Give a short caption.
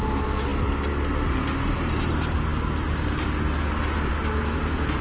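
KTM RC 390's single-cylinder engine running steadily at a constant throttle, with wind and road noise over the microphone.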